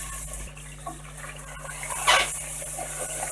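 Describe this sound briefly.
Raw mutton pieces sizzling in hot oil in a pressure cooker.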